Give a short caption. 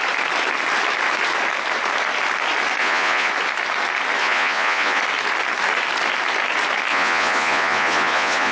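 Large theatre audience applauding steadily.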